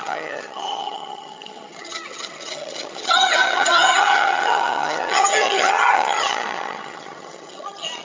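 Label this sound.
crowd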